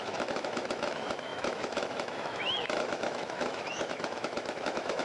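Fireworks display going off: a dense, continuous run of rapid crackling and popping from bursting aerial shells, with two brief whistles about a second apart midway.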